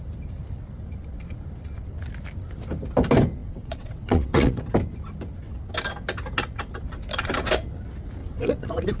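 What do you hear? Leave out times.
Metal clanks, clinks and knocks as a steering rack-and-pinion is lifted up and fitted against the car's front crossmember.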